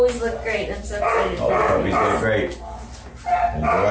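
Rhodesian Ridgeback puppy yipping and whining in a string of short calls, with a person talking.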